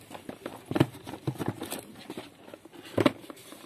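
Cardboard product boxes being handled and shifted inside a larger carton: a few scattered knocks and rustles, the loudest about a second in and again just after three seconds.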